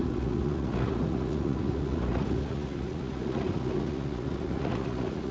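Steady low rumble of a car driving on a wet road in rain, heard inside the cabin, with rain on the car.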